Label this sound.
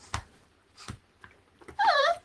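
puppy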